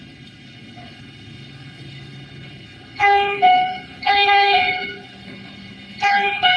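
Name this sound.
train horn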